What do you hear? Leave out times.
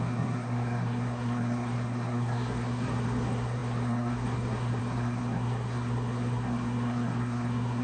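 Soft-serve ice cream machine running with a steady low motor hum while dispensing a tall cone.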